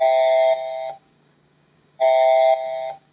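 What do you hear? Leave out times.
Horn signal from a homemade siren, a Bluetooth speaker with a plastic cup taped over it.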